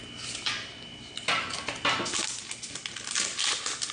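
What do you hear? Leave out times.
Foil wrapper of a Pokémon trading card booster pack crinkling and crackling as it is handled and opened by hand.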